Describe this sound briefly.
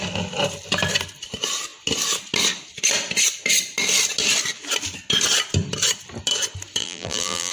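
A metal spoon stirring thick rice-and-urad-dal batter in a steel vessel, with irregular clinks and scrapes against the sides and a few short pauses.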